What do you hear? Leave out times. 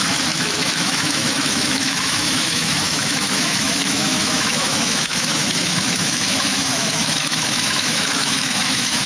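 Steady mechanical din of a loop of running LEGO Technic Great Ball Contraption modules: motors and gears whirring and small plastic balls clattering through the mechanisms.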